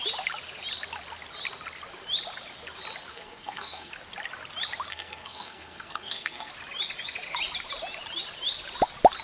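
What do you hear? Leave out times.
Many small birds chirping and trilling continuously in a busy chorus of short, high calls.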